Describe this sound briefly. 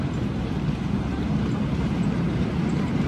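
Wooden roller coaster train rumbling along its wooden track, growing a little louder as it comes closer.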